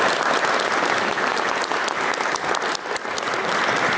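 Audience applauding: many people clapping steadily, a dense patter of claps that follows the end of a solo piano performance.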